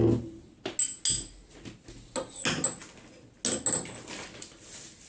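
Handling clatter: a dull knock, then a few separate sharp clicks and clinks as a corrugated rubber hose with a metal threaded end and other kit are moved about and set down on a wooden tabletop, going quiet near the end.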